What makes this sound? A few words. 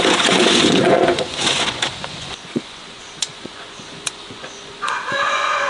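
fruit handling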